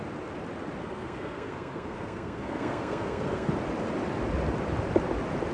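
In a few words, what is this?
river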